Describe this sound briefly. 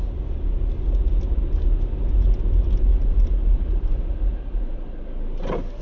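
Car driving slowly, heard from inside the cabin.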